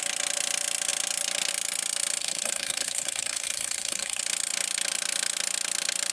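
Powered post driver hammering a steel T-post into the ground: a loud, rapid, steady hammering.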